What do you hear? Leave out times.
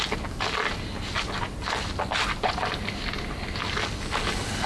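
Mouth sounds of a taster working a sip of spirit around his mouth.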